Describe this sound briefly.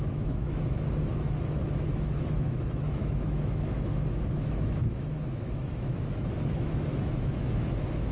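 Steady drone of a car at motorway speed heard inside the cabin: tyre and road noise with a strong, even low hum.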